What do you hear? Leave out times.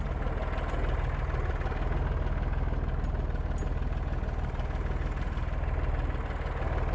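Farm tractor engine running steadily as the tractor drives along, heard close up from on board.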